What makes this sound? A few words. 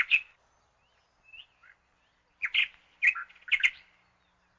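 bird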